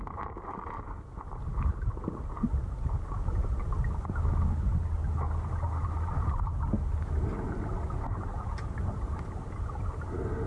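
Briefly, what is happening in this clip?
Muffled rushing and rumbling of river current heard through a camera held underwater.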